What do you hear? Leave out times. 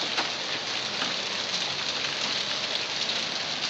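Hailstones mixed with rain pelting a lawn and concrete walk: a loud, steady downpour of dense pattering.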